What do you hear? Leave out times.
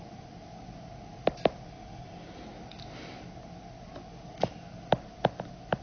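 Stylus tapping and clicking on a tablet screen while handwriting figures: about a dozen sharp clicks, singly and in small clusters, over a faint steady hum.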